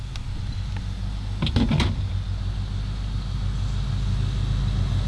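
BougeRV 30-quart 12V compressor fridge running: a steady low hum that slowly gets louder, with a couple of brief knocks about two seconds in.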